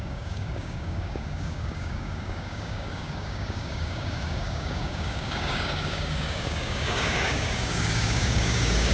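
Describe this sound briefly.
Road traffic passing on a snowy street.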